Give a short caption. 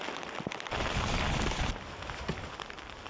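Raindrops ticking irregularly.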